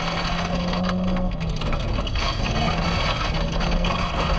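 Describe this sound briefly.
Rally car at speed on a gravel stage, heard from inside the cabin: the engine pulls hard, its note rising and dropping several times, over a constant clatter of gravel and stones against the underbody.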